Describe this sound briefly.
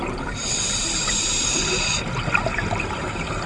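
Scuba diver breathing through a regulator underwater.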